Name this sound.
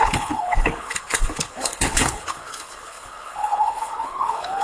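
chicken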